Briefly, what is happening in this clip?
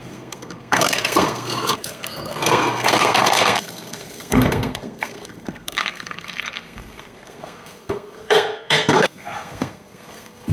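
Refrigerator door dispenser running into a glass held against its lever, in two loud rushes with rattly clinks.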